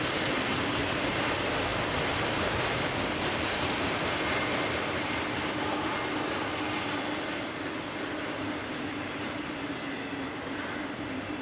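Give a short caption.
Freight train autorack cars rolling past close by: steel wheels rumbling and clattering over the rails, with a steady squealing tone from the wheels.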